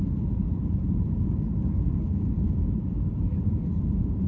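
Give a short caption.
Steady cabin noise inside a Boeing 737-800 descending on approach: a constant low rumble of its CFM56 engines and rushing air, with a faint steady whine above it.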